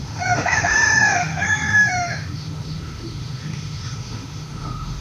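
A rooster crowing once, a single call of about two seconds starting about half a second in.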